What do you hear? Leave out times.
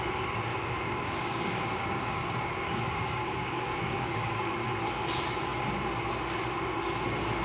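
Fingernails picking and scratching at clear adhesive tape stuck to a tabletop, giving a few faint scratches and ticks over a steady background hum.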